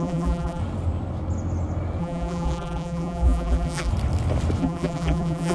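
Footsteps of a person and a leashed Keeshond walking on dry grass and dirt, with a few faint clicks, over a steady low rumble.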